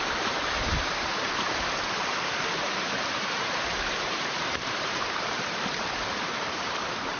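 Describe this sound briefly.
Mountain stream running over rocks and small cascades: a steady rush of water.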